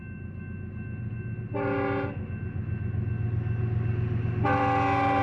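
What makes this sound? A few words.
train horn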